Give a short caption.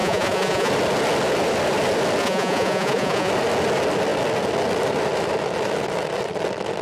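Fireworks rockets launching en masse from ground racks.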